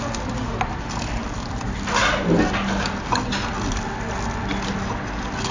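A person eating: quiet chewing with a few light clicks of utensils and a short louder noisy sound about two seconds in, over a steady low hum.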